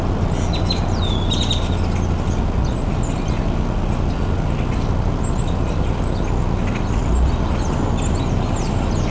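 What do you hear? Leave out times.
Outdoor background noise.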